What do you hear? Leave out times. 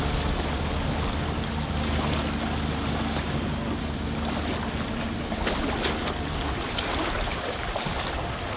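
Wind buffeting the microphone over small waves lapping at the water's edge.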